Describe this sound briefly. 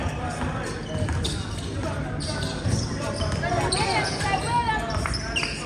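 A basketball being dribbled on a hardwood gym floor.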